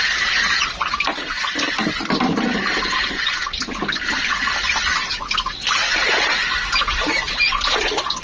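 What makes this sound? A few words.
water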